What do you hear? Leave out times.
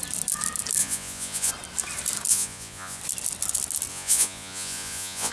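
Crisp rustling and crackling of a nylon cast net and wet pond weed being pulled apart by hand as the catch is picked out, coming in short flurries.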